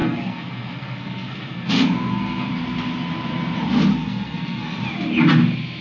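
Home-made CNC router machine running, its motors surging about every two seconds with a steady high whine between the surges.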